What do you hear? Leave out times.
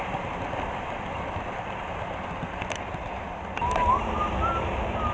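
Model railway train running along the layout track, a steady rumble of motor and wheels.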